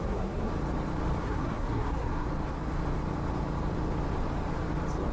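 Royal Enfield Continental GT 650's 648 cc parallel-twin, fitted with an aftermarket Red Rooster exhaust, running steadily at cruising speed, with wind and road rush over it.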